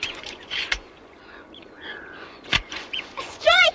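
A gull gives one loud rising-and-falling cry near the end, over a few scattered clicks and knocks.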